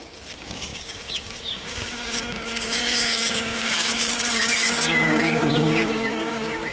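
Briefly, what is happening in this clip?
A buzzing insect, most likely a fly, droning with a wavering pitch.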